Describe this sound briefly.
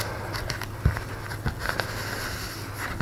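Masking tape and a cardboard patch crackling and scraping faintly under a leather beekeeping glove as the tape is pressed and smoothed onto the drywall, with a few scattered light clicks.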